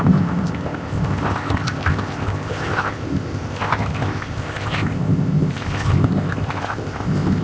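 Sea ambience: a steady low rumble of waves, with water washing and splashing at irregular moments.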